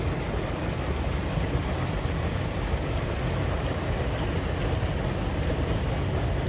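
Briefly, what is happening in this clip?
Steady rushing of flowing water, unchanging throughout.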